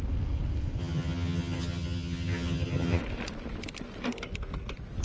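Wind buffeting an action camera's microphone during a mountain-bike ride, a heavy low rumble, with sharp clicks and rattles from the bike on the rough, stony trail that become more frequent in the second half.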